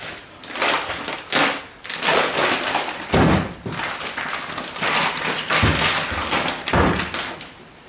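Vacuum-pack plastic being slit with a knife and peeled off pieces of cured meat, crinkling and rustling, with a few dull thumps, the loudest a little over a third of the way in.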